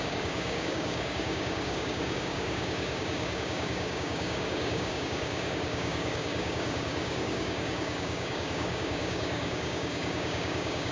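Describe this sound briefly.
Pulling tractor engine running hard on a hub dyno, a loud, dense, steady roar.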